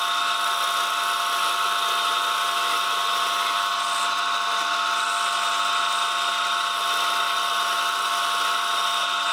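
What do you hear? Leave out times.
Lathe running steadily with a constant whine from its drive while a toolpost cutter bores out the centre of a spinning glued bamboo disc.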